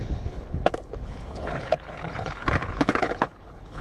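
Skateboard wheels rolling over concrete, with a cluster of sharp clacks about three seconds in as the board slips out and the novice rider falls.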